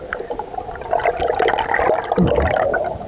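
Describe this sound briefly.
Underwater sound through an action camera's waterproof housing: a steady muffled hum with scattered clicks and knocks.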